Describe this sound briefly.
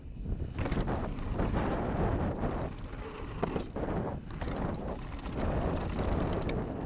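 Mountain bike descending a dirt and gravel trail at speed: wind buffeting the microphone over the rumble of the tyres, with frequent knocks and rattles from bumps in the trail.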